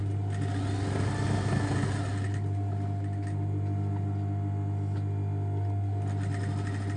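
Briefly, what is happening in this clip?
Industrial lockstitch sewing machine stitching in short runs over the steady hum of its motor.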